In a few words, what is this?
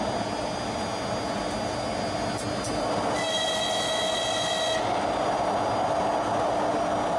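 train horn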